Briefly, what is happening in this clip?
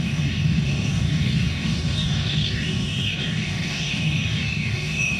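Double-stack intermodal freight train rolling past at speed: a steady rumble of wheels and cars on the rails, with thin high tones wavering over it.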